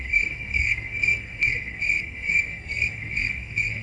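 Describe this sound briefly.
Cricket chirping.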